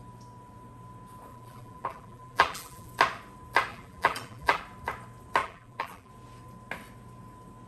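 Chef's knife chopping a garlic clove on a wooden cutting board: about a dozen sharp knocks of the blade on the board, roughly two a second, starting about one and a half seconds in.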